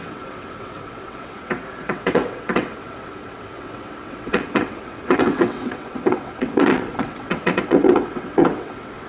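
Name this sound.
espresso machine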